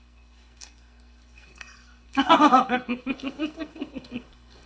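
A woman laughing in a quick run of short pulses for about two seconds, starting a little past halfway; before it only faint room sound.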